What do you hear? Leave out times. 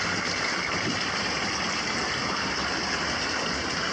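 Steady splashing rush of running water: hot-spring water pouring from a spout into a wooden open-air bath.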